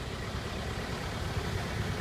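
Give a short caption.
A bus engine runs steadily, heard from inside the cabin, under an even rush of heavy rain and water.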